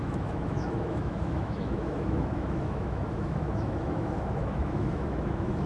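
Steady low rumble of outdoor background noise, with a few faint, short, high chirps of small birds scattered through it.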